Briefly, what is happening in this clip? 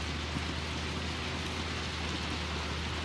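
Motor grader's diesel engine running steadily under load while spreading crushed stone, with a constant hiss over the low drone.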